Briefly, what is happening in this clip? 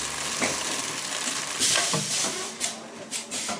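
Vertical form-fill-seal packaging machine running.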